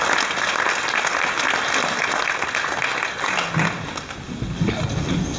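Audience applauding with dense, rapid clapping that dies away about three seconds in, leaving a low rumble near the end.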